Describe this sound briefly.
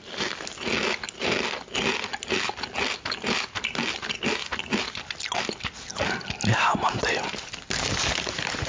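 A plastic chip bag crinkling loudly close to the microphone as it is handled.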